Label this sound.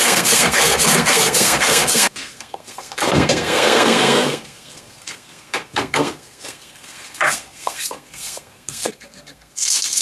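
hand saw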